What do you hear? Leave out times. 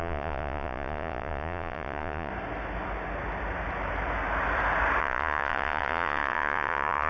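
A car driving past on the street.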